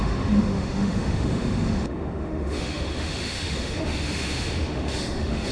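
Passenger train running with a steady low rumble. About two seconds in it changes abruptly to a high-pitched metallic squeal with several steady tones over the rumble.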